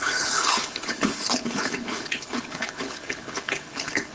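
A person chewing a mouthful of soft raspberry cheesecake cookie: faint, irregular small mouth clicks, after a short hiss at the start.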